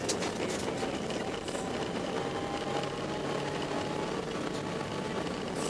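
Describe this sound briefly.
Rally car engine running hard under load, heard from inside the cabin.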